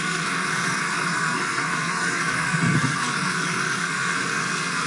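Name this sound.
hiss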